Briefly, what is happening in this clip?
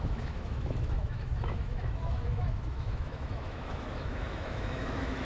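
Steady low wind rumble on the microphone of a moving bicycle, with faint voices of passers-by.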